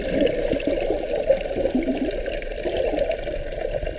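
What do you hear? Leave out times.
Muffled underwater water noise heard through a GoPro HERO 4 Silver's waterproof housing.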